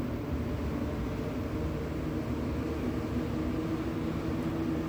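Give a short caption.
Montreal Metro Azur (MPM-10) rubber-tyred train running at speed through the tunnel, heard from inside the car. A steady rumble of the running gear carries a hum of several steady motor tones.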